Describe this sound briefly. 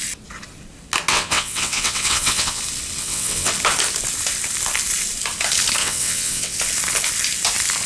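Glitter-coated soap cubes crushed and squeezed in the hands.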